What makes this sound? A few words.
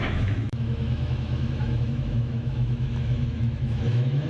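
car engine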